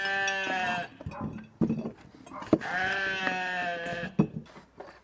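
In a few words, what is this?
sheep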